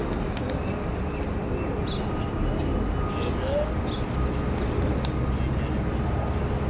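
Flock of feral pigeons cooing, with scattered short chirps, over a steady low rumble of road traffic.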